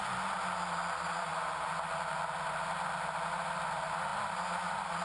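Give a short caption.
Multirotor drone's electric motors and propellers buzzing steadily, as picked up by its own onboard camera: a dense, even hiss over a low, slightly wavering hum.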